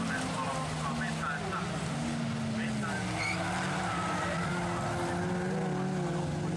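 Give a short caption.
Several folk-race cars, mostly old VW Beetles, racing together. Their engines rev up and drop off again and again through the corners, several engines overlapping.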